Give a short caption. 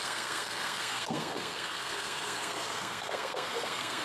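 Chicken and artichoke hearts sizzling steadily in a hot frying pan, with a few sharp clicks of metal tongs against the pan as the food is turned.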